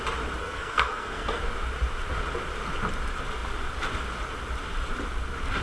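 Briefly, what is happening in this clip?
Sea water sloshing and lapping against rock walls in a narrow sea cave around a plastic kayak.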